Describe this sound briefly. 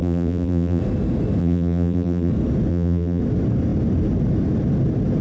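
Jet airliner's engines and cabin noise heard from a window seat over the wing: a steady, loud low rumble as the aircraft rolls along the ground.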